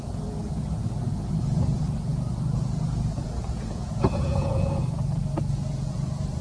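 Steady low rumble of a running engine, with a click and a brief high call about four seconds in.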